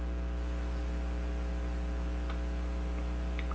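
Steady low electrical hum with a stack of overtones, the mains hum of the recording setup. A few faint clicks come in the second half.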